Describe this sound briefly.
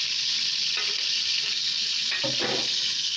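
Cod heads frying in hot peanut oil in a pot: a loud, steady sizzle.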